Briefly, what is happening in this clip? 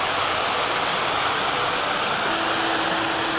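Small mountain waterfall cascading down rock slabs, a steady rush of water at a low autumn flow.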